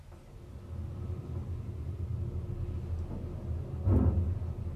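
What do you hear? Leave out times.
1971 traction elevator car riding down its shaft.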